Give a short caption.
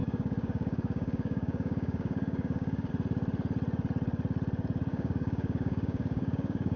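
Motorcycle engine running steadily while riding along.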